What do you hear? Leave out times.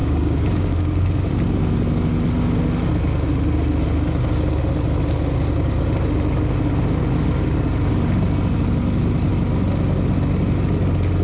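Junior dragster's single-cylinder engine idling steadily, heard from on board the car, its pitch wavering a little up and down.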